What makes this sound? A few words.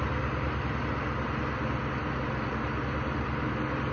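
hook-lift truck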